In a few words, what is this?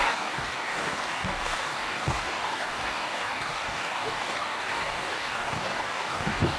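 stream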